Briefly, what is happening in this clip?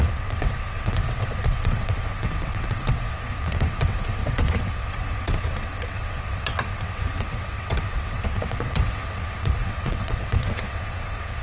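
Computer keyboard being typed on: irregular key clicks, some in quick runs, over a steady low hum.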